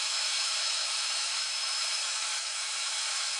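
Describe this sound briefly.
Table saw running and ripping a fir 2x4. The motor's high whine rises quickly as it starts.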